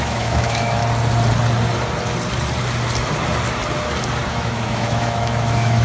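Motorboat engine running steadily at speed on the unmanned, circling boat, its drone swelling louder about one and a half seconds in and again near the end as the boat passes nearer.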